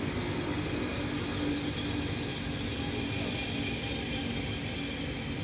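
Steady low rumble of distant engines with a faint hum, unchanging throughout; a couple of short high chirps near the end.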